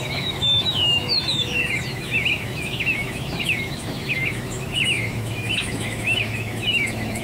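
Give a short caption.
Many small birds chirping and twittering, with stretches of a high, fast-pulsing insect trill.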